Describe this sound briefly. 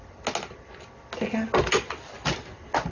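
Plastic word cards being handled and fed into a toy card-reader machine.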